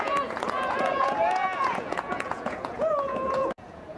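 Several people shouting over one another at a lacrosse game, with sharp clicks scattered among the voices and one drawn-out yell near the end. The sound cuts out abruptly just before the end.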